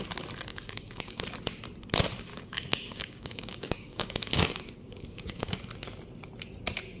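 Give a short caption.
Plastic packet of grated cheese crinkling and rustling as it is handled, in short irregular crackles.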